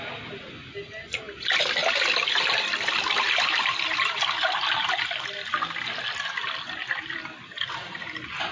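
Liquid fertilizer poured from a plastic bucket through a sieve into another bucket, splashing. The pour starts suddenly about one and a half seconds in and tapers off gradually over the next several seconds.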